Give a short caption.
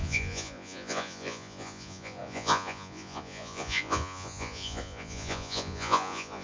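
Sharp pops of pickleball paddles striking the plastic ball, about ten hits spaced irregularly.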